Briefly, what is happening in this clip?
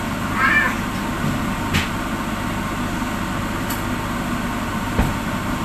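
A steady background hiss with a few light clicks and knocks.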